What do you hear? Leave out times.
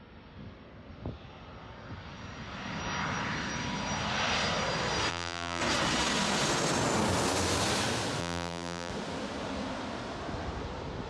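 Airbus Beluga XL's two Rolls-Royce Trent 700 turbofan engines on landing approach.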